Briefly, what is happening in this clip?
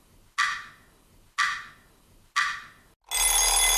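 Phone alarm tone.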